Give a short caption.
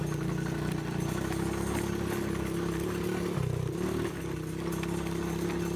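A 110cc ATV engine running as the quad is ridden, its pitch rising and falling several times as the throttle is opened and eased off.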